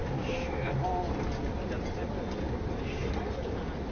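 Steady running noise inside a rubber-tyred Yurikamome automated train moving along its elevated guideway, with low voices murmuring briefly about half a second to a second in.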